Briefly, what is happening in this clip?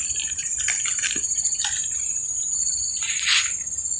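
Steady, high-pitched drone of insects such as crickets.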